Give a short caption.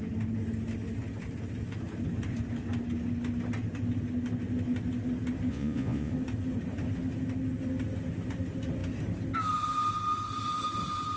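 VL10 electric locomotive heard from the cab as it accelerates: a steady low rumble with scattered clicks, and a whine that slowly rises in pitch as it gathers speed.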